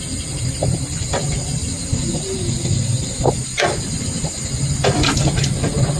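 Scattered small clicks and taps from cleaning wet squid by hand over a metal basin, the loudest a single sharp click about three and a half seconds in, with a short cluster of clicks a second later. A steady high-pitched chirring of night insects runs underneath.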